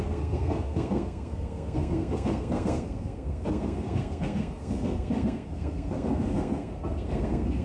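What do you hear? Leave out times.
Keio 9000 series electric commuter train heard from inside the car.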